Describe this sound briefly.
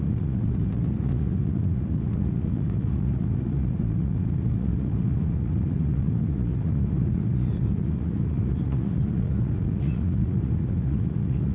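Steady low rumble inside the cabin of a Boeing 787 Dreamliner: engine and airflow noise that stays even throughout.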